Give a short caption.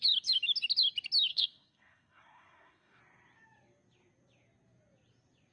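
Kecial kuning white-eye singing.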